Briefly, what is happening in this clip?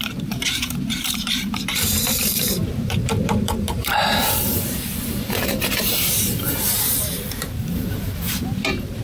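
A stirrer scraping and clinking inside a small metal cup as instant coffee is stirred.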